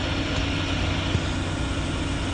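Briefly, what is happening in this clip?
Subaru Legacy's boxer engine idling steadily.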